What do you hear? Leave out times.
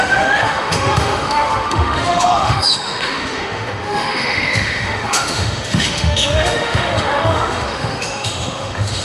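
Indoor volleyball play echoing in a large hall: players' calls and shouts, sharp hits of the ball and feet on the hardwood court, and a few short whistle blasts.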